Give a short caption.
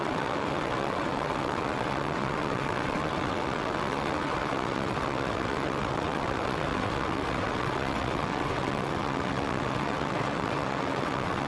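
Steady drone of an RC foam airplane's motor and propeller in cruising flight, mixed with wind rush over the onboard camera's microphone. A steady hum holds one pitch throughout, with no change in power.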